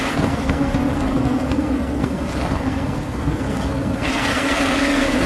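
Steady outdoor ambience of wind and running river water, with a faint steady low hum beneath it.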